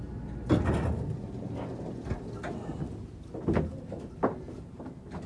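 Stainless-steel elevator doors sliding open, with a few short clunks and knocks.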